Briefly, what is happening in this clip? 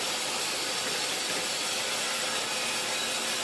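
Steady hiss of workshop machinery running.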